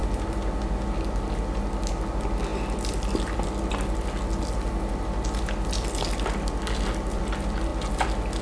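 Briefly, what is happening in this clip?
Wet mouth sounds of juicy East Indian mango flesh being eaten off the skin: scattered short squishes and smacks over a steady background hum.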